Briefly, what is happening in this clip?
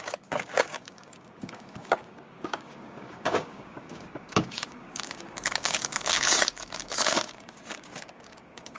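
Hands opening a box of 2012 Panini Certified football cards and its foil packs: irregular crinkling, rustling and handling clicks.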